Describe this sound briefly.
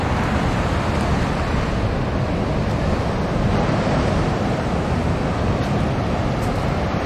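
Waves breaking and washing up a beach, mixed with wind buffeting the microphone as a steady low rumble.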